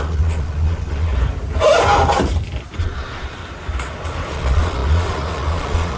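Plexiglass scraper drawn slowly through a thick layer of wet acrylic paint on canvas: a faint, soft rubbing smear, with one brief louder swish about two seconds in.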